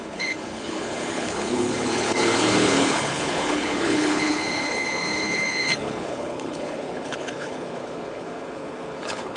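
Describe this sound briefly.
Continuity beeper of a test meter sounding as a probe touches the blades of a 15 A blade fuse.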